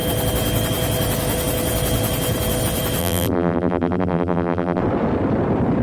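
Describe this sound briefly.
Helicopter running steadily, heard from on board: a dense rotor and engine noise with a steady whine over a low rumble.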